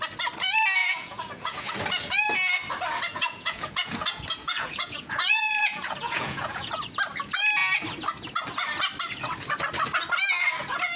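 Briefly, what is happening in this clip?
A flock of bantam chickens clucking steadily.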